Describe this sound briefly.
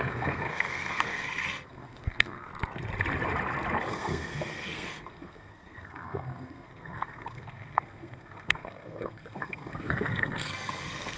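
A scuba diver breathing through a regulator.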